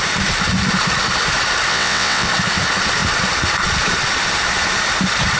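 Steady hiss of flowing stream water with irregular low rumbling thumps on the microphone.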